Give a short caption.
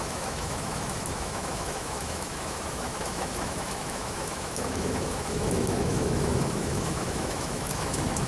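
Steady rain with many small drop ticks.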